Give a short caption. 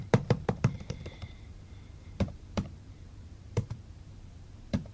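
Typing on a tablet's on-screen keyboard.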